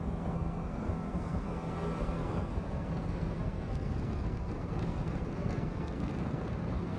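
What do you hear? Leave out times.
Passenger boat's engine running steadily under way, a constant drone, with wind buffeting the microphone.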